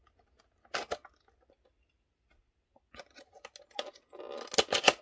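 An action figure's cardboard-and-plastic toy packaging being opened by hand: two sharp clicks about half a second in, then a growing run of clicks and crackling, rustling noise near the end as the tape holding it shut is pulled.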